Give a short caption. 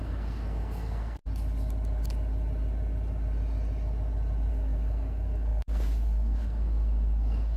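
1978 GMC Suburban's original 350 V8 with Quadrajet carburettor, heard from inside the cab: warmed up after a cold start, it idles steadily with a low rumble.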